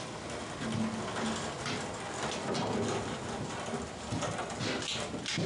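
Manual pallet jack with a heavy machine on its forks being rolled over a rough concrete slab: a steady rolling rumble with scattered clunks and knocks.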